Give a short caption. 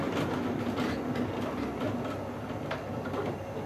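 Model trains running on the layout's track.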